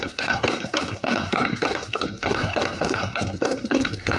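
Two-litre plastic bottle of neem oil, shampoo and water, topped with a pump-sprayer head, shaken hard by hand to mix the oil into the water: a rapid run of knocks and rattles, about five a second.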